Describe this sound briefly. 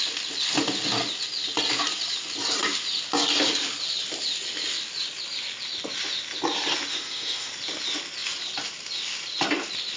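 A spatula scraping and knocking against a metal wok as fried rice is stirred over the heat, with irregular clanks over a steady frying sizzle.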